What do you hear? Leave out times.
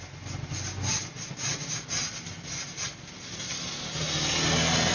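Hand and a plastic sheet rubbing and dabbing wet paint across a painting board.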